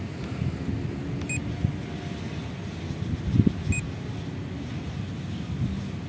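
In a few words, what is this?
drone controller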